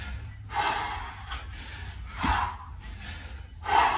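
Heavy breathing of a man working through continuous kettlebell half snatches: a sharp, forceful exhale with each rep, three of them about a second and a half apart. A dull low thud comes with the second breath.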